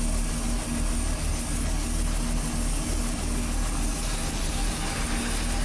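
Helicopter running on the ground with its main rotor turning: a steady engine and rotor noise with a constant low hum.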